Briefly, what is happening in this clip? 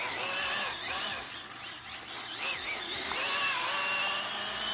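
Arrma Felony 6S brushless RC car driven hard, its motor and drivetrain whining and sweeping up and down in pitch over and over as the throttle is worked.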